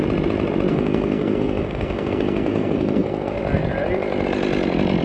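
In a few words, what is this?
chainsaw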